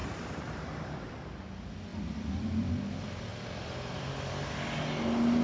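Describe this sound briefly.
Porsche 911 GT2 RS's twin-turbo flat-six accelerating hard past close by.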